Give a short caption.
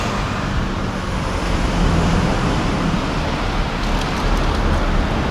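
Road traffic going by on a city street.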